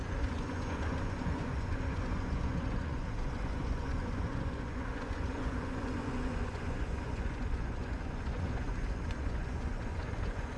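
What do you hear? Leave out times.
Wind noise on the camera microphone and mountain-bike tyres rolling over a dirt fire road, with a steady hum from the Giant Reign E+ electric mountain bike's mid-drive motor.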